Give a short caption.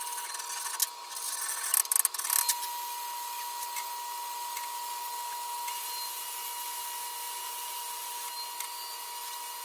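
Welding arc crackling and hissing as beads are run, breaking off briefly a few times between beads, over a steady whine.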